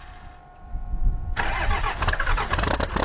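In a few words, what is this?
diesel engine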